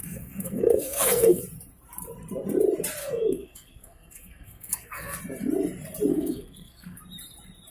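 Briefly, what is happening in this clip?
Magpie Pouter pigeons cooing.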